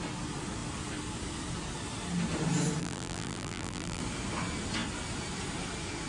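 Aluminium dross cooling plant machinery running steadily, a continuous mechanical drone with a brief louder swell and low hum about two and a half seconds in.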